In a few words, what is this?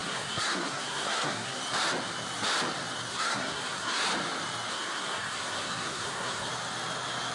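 jet truck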